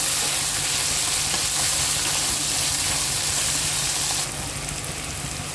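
Chopped onion, tomato and green chilli sizzling in hot oil in a nonstick pan while a spatula stirs them. The steady frying hiss gets quieter about four and a half seconds in.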